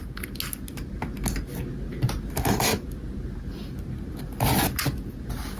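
Fingers tapping and scratching on a cardboard toy box, a quick run of light clicks and taps, with two louder scraping rubs about two and a half and four and a half seconds in.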